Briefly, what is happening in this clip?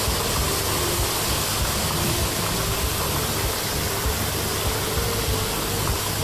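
Flour-coated fish fillets frying in hot oil in a deep pot: a steady sizzling hiss.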